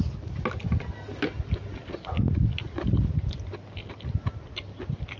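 Close-up chewing and mouth sounds of a man eating spicy instant noodles, with scattered light clicks of a metal fork against the plate.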